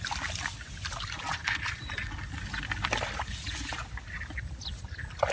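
Footsteps and rice stalks rustling as people walk through a rice paddy, in irregular swishes with a louder brush near the end, over a steady rumble of wind on the microphone.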